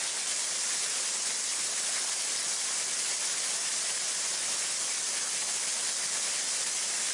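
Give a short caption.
Bigăr waterfall: many thin streams of water splashing down a moss-covered rock dome into a pool, a steady rush of falling water, running low after a long drought.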